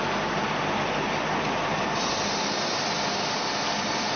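Japanese-built steam locomotive hissing steadily as steam escapes, the hiss growing brighter and sharper about two seconds in.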